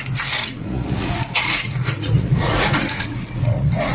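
A heap of loose metal screws and fittings clinking and rattling as a hand rummages through them, in several short spells.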